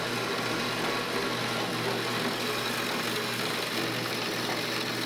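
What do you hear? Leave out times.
Wilton 3410 7-inch horizontal metal bandsaw running steadily, its blade cutting through steel angle iron in a wet cut with coolant, over a constant motor hum.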